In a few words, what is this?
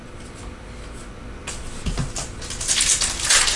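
card pack wrapper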